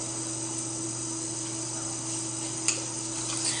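Steady low electrical hum over faint hiss of room tone, with one short click nearly three seconds in.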